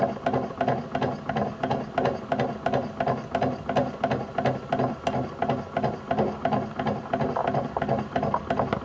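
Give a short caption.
A homemade model Stirling engine built from scrap parts, running steadily: its crank, connecting rods and pulley flywheel clatter in a fast, even mechanical rhythm.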